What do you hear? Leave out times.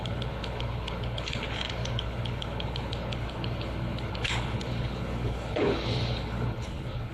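Light clicks and taps as small wooden hexagon pieces and a stainless steel mug insert are handled and set on a workbench.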